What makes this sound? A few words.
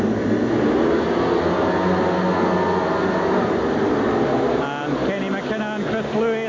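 speedway motorcycle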